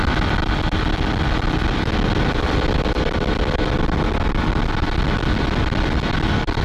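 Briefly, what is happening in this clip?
A 150 cc underbone motorcycle's engine running steadily while riding on the road, under heavy wind noise on the helmet microphone.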